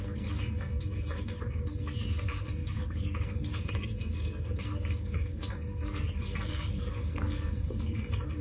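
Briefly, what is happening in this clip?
Steady low room hum, with a few small sharp clicks and taps as fingers handle the wires and BMS board on a stacked lithium cell pack.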